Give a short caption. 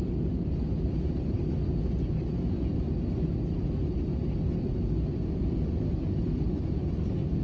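Steady low roar of jet engines and rushing air, heard inside the cabin of an Airbus A320-family airliner in flight.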